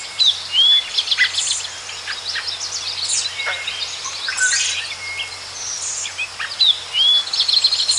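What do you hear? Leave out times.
Birds chirping and calling throughout: many short upswept chirps, quick trills and an occasional held whistle, over a faint steady hiss.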